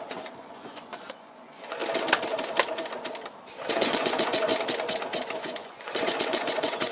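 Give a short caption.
Small single-cylinder four-stroke engine of a BSA 300-watt charging set being rope-pulled over and over.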